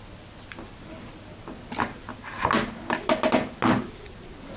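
Small hard-plastic clicks and taps from wireless earbuds and their charging case being handled in the fingers: a couple of single clicks, then a quick cluster of clicks and rubbing about three to four seconds in.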